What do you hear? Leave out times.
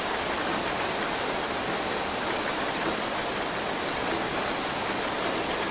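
Steady rain falling during a thunderstorm, heard from indoors.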